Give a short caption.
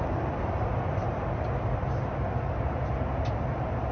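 Steady in-flight cabin noise of a Boeing 737-8 airliner: the even rush of airflow and the CFM LEAP-1B engines heard from inside the cabin, with a few faint small clicks.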